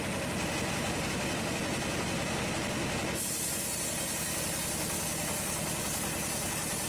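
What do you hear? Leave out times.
Band sawmill running steadily, its blade cutting lengthwise through a waterlogged log with a constant machine drone and the hiss of the cut.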